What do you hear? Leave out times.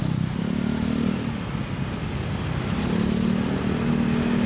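Intercity passenger trains passing close by, several in turn: a steady low rumble of the diesel locomotive's engine and the coaches' wheels running over the rails.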